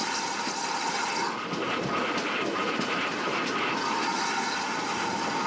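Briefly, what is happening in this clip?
GWR 4575-class 'Small Prairie' 2-6-2T steam locomotive running, heard from beside its cab.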